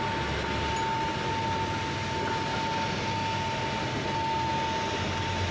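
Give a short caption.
Screw conveyor running empty: the steel auger turns in its bare trough, driven by an electric motor through a shaft coupling. The result is a steady mechanical hum with a constant high whine throughout.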